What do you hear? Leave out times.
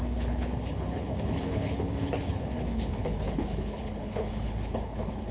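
Dennis Enviro500 MMC double-decker bus's engine and drivetrain heard from inside the upper deck.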